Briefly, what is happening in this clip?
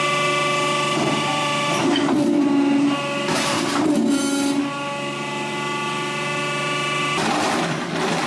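A leather clicker cutting press runs with a steady machine hum.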